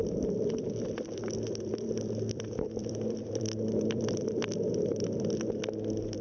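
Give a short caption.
Muffled underwater sound from a submerged camera.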